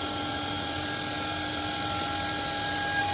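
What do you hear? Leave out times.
CNC panel router's spindles running with a steady high whine over a rushing hiss as it cuts a white laminated board.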